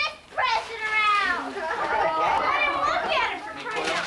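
Young children's high-pitched voices calling and chattering over one another, with no clear words.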